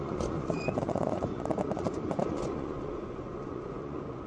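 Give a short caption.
Road and engine noise of a moving car heard from inside the cabin, a steady rumble with frequent small clicks and rattles scattered through it.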